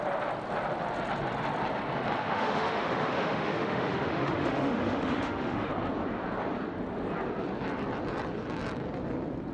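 Military aircraft engines passing overhead in a flypast: a loud, steady rushing roar whose pitch sinks slowly over the first few seconds.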